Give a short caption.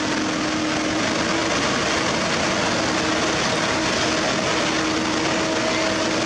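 Heavy diesel engine running steadily at a constant speed, a loud continuous drone with a steady hum that shifts slightly in pitch a few times.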